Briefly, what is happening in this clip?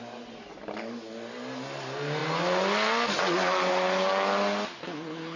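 Two hillclimb race cars, one after the other, accelerating hard up the course. Each engine revs up through the gears, its pitch climbing and dropping back at each quick upshift, with sharp cracks at some of the shifts. There is a brief quieter gap between the two cars.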